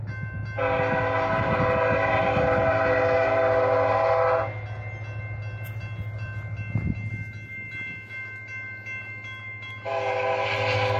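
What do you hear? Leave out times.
Union Pacific diesel locomotive's horn sounding the grade-crossing signal.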